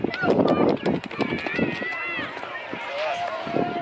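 Wind buffeting the microphone, then wordless vocal sounds in place of an answer: a few high, curving glides, and near the end a drawn-out, wavering hum.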